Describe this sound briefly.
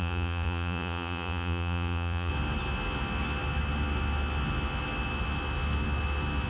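Steady cabin noise of an Airbus A319 in its climb after takeoff: a deep rumble from the twin jet engines and rushing air, with several steady whining tones above it.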